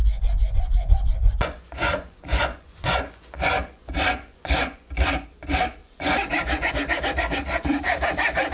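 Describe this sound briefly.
Hand tools working wood: a fine-bladed fret saw cutting a wooden plug flush.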